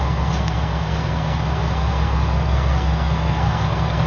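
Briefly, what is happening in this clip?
JR West KiHa 120 single-car diesel railcar idling at the platform, a steady low engine drone that grows slightly louder.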